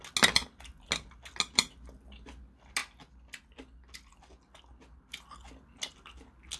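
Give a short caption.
A man chewing and eating rice and grilled cutlassfish, with many irregular sharp clicks of metal chopsticks and a spoon against the dishes. A faint low hum runs underneath.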